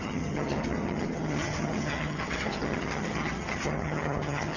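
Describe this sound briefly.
Heavy crushing machine running under load: a steady mechanical din with frequent short cracks and crunches, and a low drone that cuts in and out.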